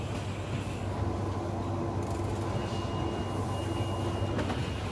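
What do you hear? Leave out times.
Continuous din of a running Cornetto cone filling and packing line: a steady low hum under a broad hiss, with scattered sharp clicks and clatter from the robot grippers and conveyors.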